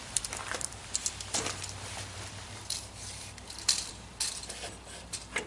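Scattered light clicks and knocks from a tape measure and a wooden board being handled against a table saw, over a faint steady low hum; the saw is not running.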